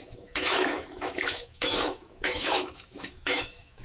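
Flat metal spatula scraping and stirring cubed potatoes, carrots and beetroot around a metal kadai, in four separate strokes.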